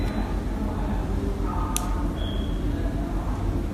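Low steady electrical hum and room noise, with one faint click about halfway through. Right at the end the fingerprint padlock's buzzer gives a short high beep as it reads a finger.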